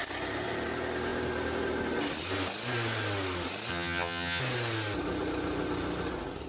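Mitsubishi Mirage 4G15 1.5-litre four-cylinder engine running at idle, blipped up twice at the throttle by hand about two and a half and four seconds in, then settling back to idle and fading away near the end.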